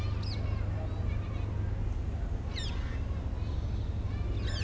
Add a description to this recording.
General city ambiance recorded from the flat roof of the very interesting old mosque in Delhi.